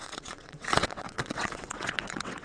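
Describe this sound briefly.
Foil wrapper of a Pokémon trading card booster pack crinkling and tearing as it is opened by hand: dense, irregular crackles with a few louder crinkles.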